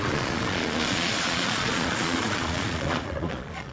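VW Golf on Continental tyres braking hard from 70 mph through a film of standing water: a steady rushing hiss of tyre spray and road noise that swells in the middle and dies away in the last second as the car slows.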